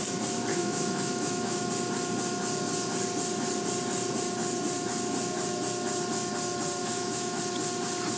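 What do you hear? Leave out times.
Automatic tunnel car wash running: hanging cloth strips and brushes swishing and rubbing against a car over a steady hiss of sprayed water and foam, with a steady machine whine underneath.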